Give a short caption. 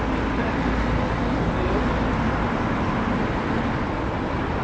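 Steady urban street ambience: a continuous rumble of traffic and city noise.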